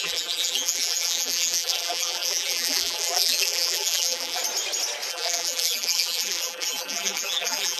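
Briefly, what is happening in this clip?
Steady, dense chirping and chattering of many small caged birds all at once, high-pitched and unbroken.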